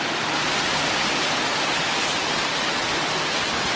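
Floodwater rushing and churning in a swollen creek: a steady, loud wash of turbulent water.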